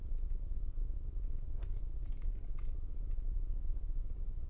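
Steady low rumble of background noise on a desk microphone, with a few faint computer clicks about two to three seconds in.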